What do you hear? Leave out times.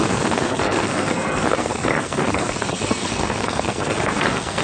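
Multirotor drone's electric motors and propellers running in flight, a steady high whine over rushing wind noise, heard from the camera mounted on the drone.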